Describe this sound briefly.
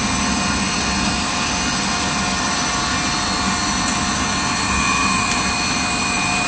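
A running WPC decking profile extrusion line.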